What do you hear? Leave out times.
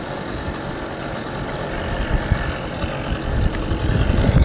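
Two-stroke chainsaw running in the treetop.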